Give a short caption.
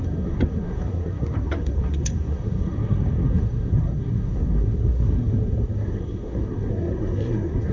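Wind buffeting a head-mounted camera's microphone on an exposed cliff-top platform: a steady low rumble that rises and falls, with a few light clicks.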